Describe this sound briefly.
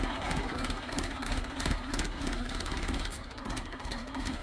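Massey Ferguson 1035 DI tractor's three-cylinder diesel engine idling steadily, with a rapid even beat.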